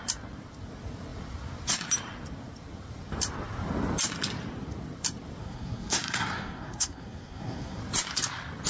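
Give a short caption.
Savage Model 187N .22 semi-automatic rifle firing one shot at a time at irregular intervals, each a sharp crack.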